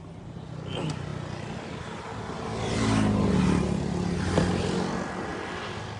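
Car running at low speed with the window open: a steady engine hum and road noise. Another vehicle passes in the middle, getting louder and then fading away.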